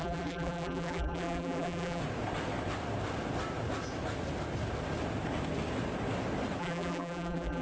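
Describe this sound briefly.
Freight train of enclosed autorack cars rolling past close by: a steady rumble of steel wheels clattering on the rails, with a thin steady high whine from the wheels.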